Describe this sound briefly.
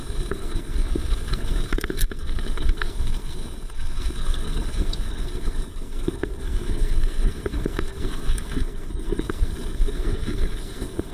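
Mountain bike ridden fast over a rough, muddy forest track: a constant heavy rumble of tyres and wind buffeting the camera microphone, with frequent clatters and knocks from the bike jolting over bumps.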